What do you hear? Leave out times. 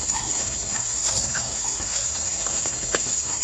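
Steady high-pitched drone of insects, with a few faint leaf rustles and clicks.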